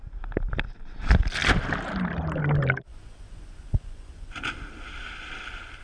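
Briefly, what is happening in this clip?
Water splashing and sloshing close to a kayak-mounted camera.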